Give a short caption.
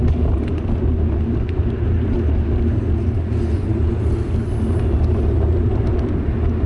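Steady, loud low rumble of wind buffeting an action camera's microphone while cycling, mixed with tyre and road noise.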